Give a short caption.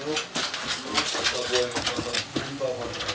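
Men talking, partly in short murmured words.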